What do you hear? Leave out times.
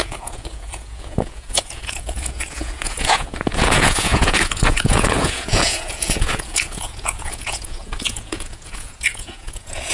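Close-miked mouth sounds of a person eating rice and fish by hand.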